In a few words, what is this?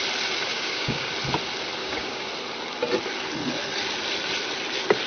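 wok cooking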